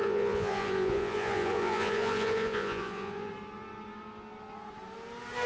Jacksons Ln, Scarborough, UK - gold cup 2022 ... 600 group one practice ...
the steve henshaw gold cup 2022 ... 600 group one practice ... dpa 4060s on t-bar on tripod to zoom f6 ... red-flagged then immediate start ...